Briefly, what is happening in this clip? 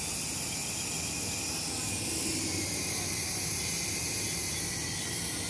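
Liebherr mobile crane's diesel engine running steadily under load while it hoists a precast concrete bridge girder, with a faint high whine over the engine.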